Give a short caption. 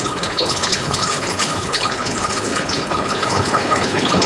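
Automatic transmission fluid draining from the drain plug hole of a Mercedes 722.6 five-speed automatic gearbox's pan, splattering and dripping into a catch container.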